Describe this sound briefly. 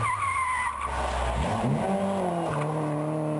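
Rally car engine driven hard, its revs rising and falling.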